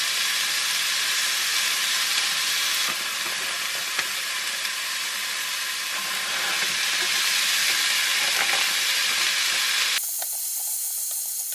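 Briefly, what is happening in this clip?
Pieces of pork neck sizzling loudly as they fry in a frying pan.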